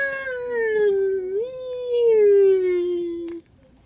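One long, drawn-out vocal sound lasting about four seconds, its pitch sliding slowly downward with a brief lift in the middle before it stops.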